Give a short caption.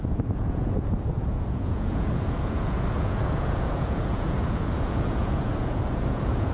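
Car driving along a road, heard as steady low wind buffeting on the microphone and road rumble.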